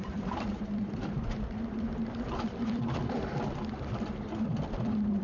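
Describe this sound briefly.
Alpine coaster sled running down its tubular steel rails without braking: a steady drone from the wheels, with frequent clicks and rattles as the sled rolls over the track.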